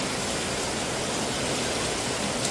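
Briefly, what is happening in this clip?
Steady rushing noise of flowing stream water.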